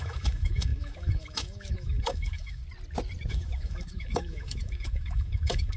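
Knife chopping through fish on a wooden block: a run of sharp chops, about one a second, over a low rumble.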